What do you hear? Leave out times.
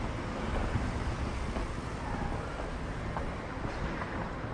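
Street traffic noise. One vehicle passes close by.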